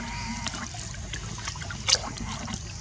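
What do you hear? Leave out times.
Pool water splashing and sloshing as long-tailed macaques swim and dive in it.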